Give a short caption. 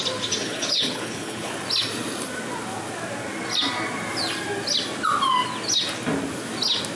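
A small bird chirping repeatedly.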